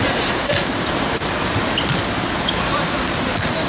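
Football being kicked and bouncing on a hard pitch surface: several sharp thuds spread over a few seconds, above a steady background hiss.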